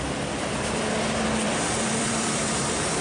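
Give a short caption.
Diesel engine of a heavily loaded Isuzu Giga FVZ truck labouring uphill through a bend, a steady low drone with a wash of noise.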